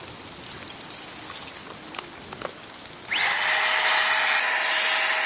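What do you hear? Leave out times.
Small battery-powered inflation pump blowing up a packraft: a steady high motor whine over a rush of air.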